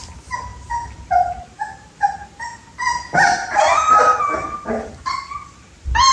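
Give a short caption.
Three-week-old American Bully puppies whimpering.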